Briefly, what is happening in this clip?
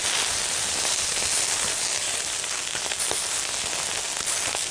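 Chicken skin sizzling on a wire grill over charcoal, with sharp crackles and pops here and there as the fat spits.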